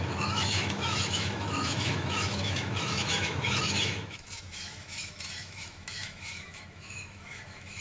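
Wire whisk stirring and scraping through yogurt and gram-flour kadhi batter in a steel pan, in rhythmic strokes over a steady low hum. The batter is kept moving so it doesn't form lumps as it heats. The strokes become quieter and sparser about four and a half seconds in.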